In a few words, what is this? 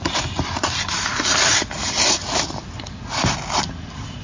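book pages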